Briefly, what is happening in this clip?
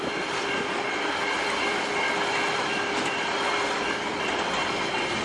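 Container wagons of a freight train rolling past over a level crossing.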